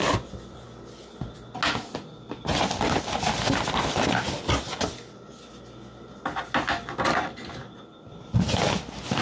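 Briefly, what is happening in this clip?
Plastic single-serve coffee pods being handled and dropped one by one into the slots of a coffee pod storage drawer: irregular light clicks and rattles in short clusters, with rustling between.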